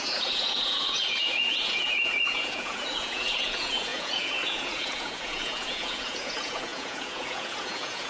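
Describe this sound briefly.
Birds chirping and singing in bursts over a steady rush of flowing water.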